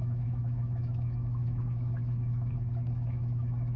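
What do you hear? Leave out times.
Aquarium filter pump heard underwater inside the tank: a steady low hum with the noise of moving water over it.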